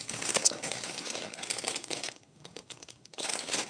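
Clear plastic bag crinkling as a bagged plastic model-kit sprue is picked up and handled. It comes in two stretches, with a short lull a little past the middle.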